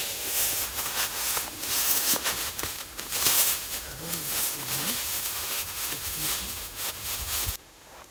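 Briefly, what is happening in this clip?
Plastic mulch film crinkling and crackling as hands dig into planting holes cut in it and press soil around watermelon seedlings, with scattered small clicks and scrapes of soil.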